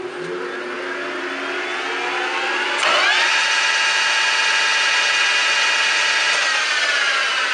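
Kingston HL4000 engine lathe's spindle drive running, with a geared whine that climbs steadily in pitch as the spindle spins up. About two and a half seconds in there is a click and the whine jumps quickly to a steady higher pitch, then it begins to fall slowly near the end.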